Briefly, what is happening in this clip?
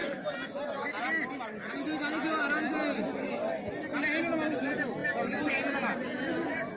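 Many voices talking over one another throughout: a crowd of spectators chattering.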